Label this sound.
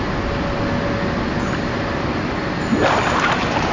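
pool water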